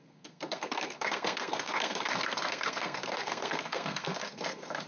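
Audience applauding, starting suddenly about half a second in and thinning out near the end.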